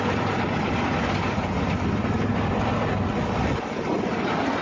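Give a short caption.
Four-wheeler (ATV) engine running steadily in low range while pushing a snow plow blade.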